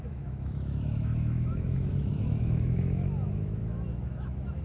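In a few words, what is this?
road vehicle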